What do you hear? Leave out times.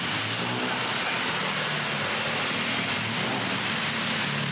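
Steady city road traffic: several vehicle engines running and passing over a constant wash of traffic noise.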